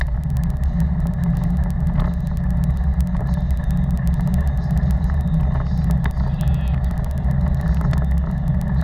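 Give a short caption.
Steady low rumble of a Taga cargo bike riding along a paved path, heard through a camera mounted on its front bucket.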